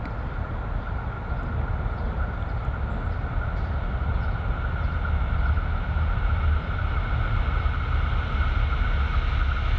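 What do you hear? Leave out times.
A freight train of three Pacific National 81 class diesel-electric locomotives hauling empty grain hopper wagons, the locomotives' engines running as they approach and pass.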